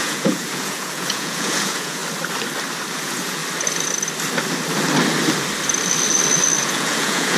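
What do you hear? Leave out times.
Water rushing past the hull of a J/111 racing sailboat under sail, with wind on the microphone.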